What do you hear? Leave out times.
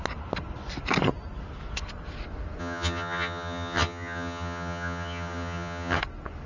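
Camera handling noise: a series of sharp clicks and knocks with brief rubbing.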